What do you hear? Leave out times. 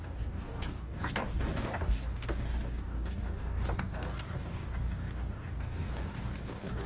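Sportfishing boat's engine running with a steady low hum.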